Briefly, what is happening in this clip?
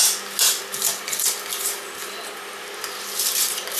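Kitchen knife chopping spring onion on a stone chopping board.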